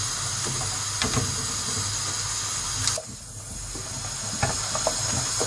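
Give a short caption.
A whisk stirring a milk pudding mixture in a saucepan, its wires clicking and scraping against the pan in quick irregular strokes, over a steady hiss.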